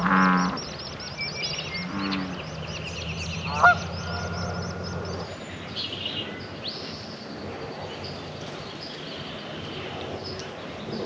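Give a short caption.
Goose honking.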